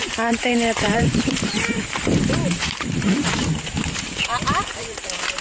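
People talking casually in short snatches, in several short phrases.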